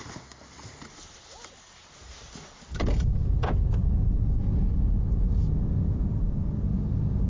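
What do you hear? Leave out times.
Scattered clicks and knocks of people getting into a BMW saloon: door, seat and belt handling.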